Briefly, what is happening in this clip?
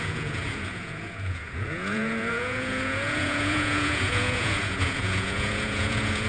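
Snowmobile engine running at speed, its pitch rising and falling again and again as the throttle is worked, with steady wind rush over the microphone.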